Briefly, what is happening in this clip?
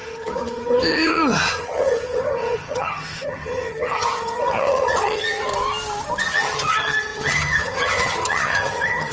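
Hunting dogs whining and yipping in many short, wavering cries.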